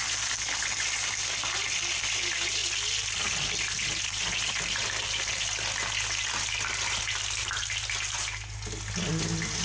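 Chicken popcorn nuggets sizzling and crackling in hot oil in a frying pan, with a low steady hum underneath. The sizzle dips briefly about eight seconds in.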